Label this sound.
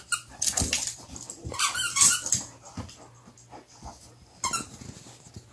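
squeaky toy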